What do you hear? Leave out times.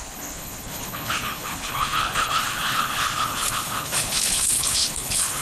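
Irrigation sprinkler heads coming on as the zone fills.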